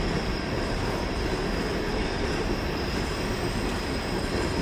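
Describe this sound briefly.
Norfolk Southern train rolling through a sharp curve: the wheel flanges grind against the rail in a steady high squeal over the rumble of the cars.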